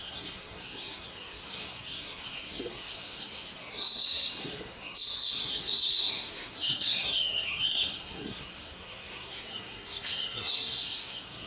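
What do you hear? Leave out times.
Woodland songbirds chirping and calling in short, high-pitched phrases, coming in several bursts with quieter gaps between.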